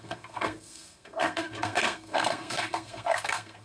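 Hard plastic clicking and rattling as a vintage He-Man toy vehicle is handled, a quick run of sharp clicks starting about one and a half seconds in.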